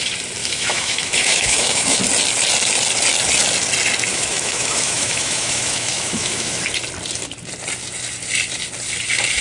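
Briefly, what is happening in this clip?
Stream of water from a garden hose splashing onto wet soil, a steady hissing patter.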